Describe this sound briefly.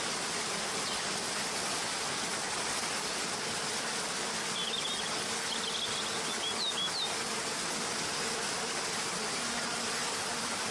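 Waterfall cascading into a pool.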